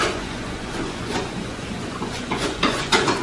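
Paintbrush applying contact cement along the edge of an MDF shelf: quiet brushing with a few light clicks and knocks, three of them close together near the end.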